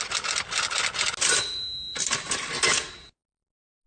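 Typewriter keys clacking in a quick, uneven run, with a bell ring about one and a half seconds in that hangs on for a moment, and a last heavy strike near three seconds before the typing cuts off.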